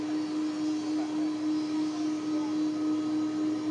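Airbus A330's Pratt & Whitney PW4164 jet engines running at taxi power: a steady hum with one constant low tone and a thin high whine above it.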